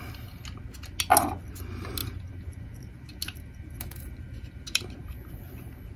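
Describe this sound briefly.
Small, sharp plastic clicks and taps, scattered and irregular, as the circuit board and white plastic housing of a Ring alarm contact sensor are handled and lined up, over a faint low steady hum.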